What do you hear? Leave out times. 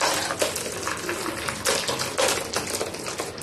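Split milk (whey and soft chenna curds) pouring and splashing from a steel vessel into a cloth-lined bowl as the whey is strained off, with a few sharp clicks along the way.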